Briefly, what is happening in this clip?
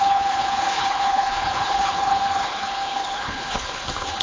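Plastering machine running with a steady whine.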